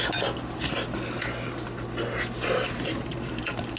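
Wooden spoon scraping and clicking against a glass bowl while stirring and scooping sticky, sauce-coated rice, a scattering of short knocks.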